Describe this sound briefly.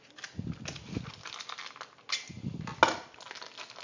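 Foil wrapper of a cream cheese block crinkling and tearing as the block is cut through with a metal bench scraper on a wooden cutting board and the foil is peeled off, with several dull knocks.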